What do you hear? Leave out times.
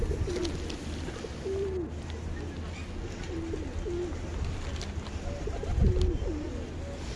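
Pigeons cooing over and over in short, wavering low calls, above a steady low rumble.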